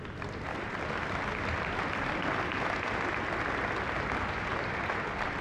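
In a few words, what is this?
applause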